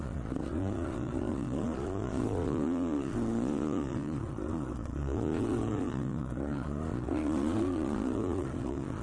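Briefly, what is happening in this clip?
KTM 450 four-stroke single-cylinder dirt bike engine under way, its revs rising and falling over and over as the throttle is opened and rolled off.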